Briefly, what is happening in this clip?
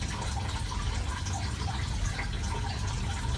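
Water dripping and trickling lightly and steadily over a low hum, after the tortoise enclosure has been rained on.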